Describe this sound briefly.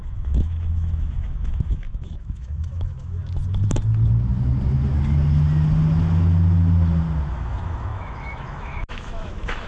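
Outdoor ambience recorded on the move.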